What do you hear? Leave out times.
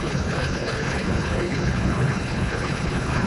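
Electric clippers buzzing steadily as they shave a dog's coat.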